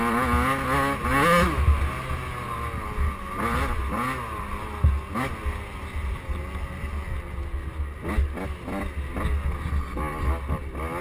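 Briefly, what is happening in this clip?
KTM 85cc two-stroke dirt bike engine revving up and down again and again as it is ridden over a rough trail, with the pitch rising and falling through throttle changes and shifts. Low thumps come from bumps along the way.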